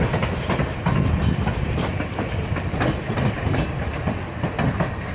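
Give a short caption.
Railroad cars rolling past at close range: a steady rumble of wheels on rail with repeated clicks over the joints.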